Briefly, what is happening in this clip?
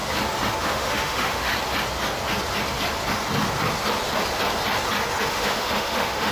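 Canadian Pacific 2816, a 4-6-4 Hudson steam locomotive, working away with its passenger train.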